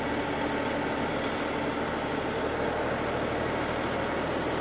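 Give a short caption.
John Deere compact tractor's diesel engine running steadily as the tractor drives slowly with a landscape rake on the three-point hitch.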